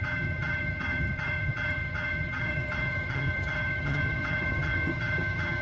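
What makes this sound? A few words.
train horn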